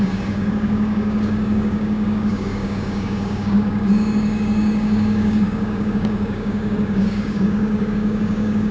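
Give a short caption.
A steady low electrical hum, with brief patches of faint hiss or rustle on top now and then.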